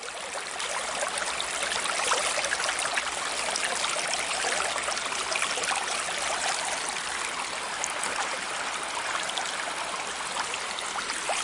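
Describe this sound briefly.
Steady bubbling, trickling water ambience: a dense fizz of small crackles and gurgles.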